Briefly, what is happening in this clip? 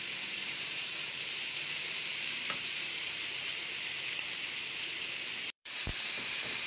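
Pork belly slices sizzling steadily on a hot grill pan as a ketchup-and-soy-sauce baste is brushed on, with a few faint ticks.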